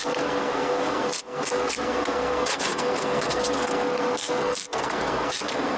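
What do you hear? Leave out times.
MIG welder crackling through a run of short tack and stitch welds on steel sheet.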